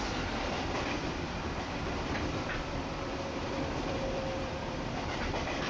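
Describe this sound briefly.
Inside a moving commuter train: a steady rumble of the wheels and running gear on the track, with a few sharp clicks of the wheels over the rail joints.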